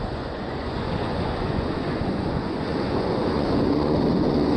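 Ocean surf around a wading angler: the rush of water swells as a wave builds and breaks close by, loudest about four seconds in, then begins to ease near the end.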